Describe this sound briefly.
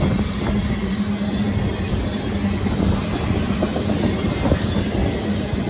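Freight train of tank cars rolling past, steel wheels clicking and knocking over the rail joints, with a steady low hum.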